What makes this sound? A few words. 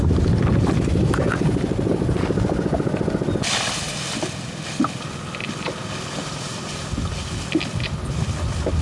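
engine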